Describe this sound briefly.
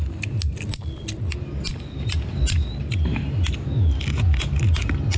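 Cooked land crab shells being cracked and picked apart by hand and with a knife.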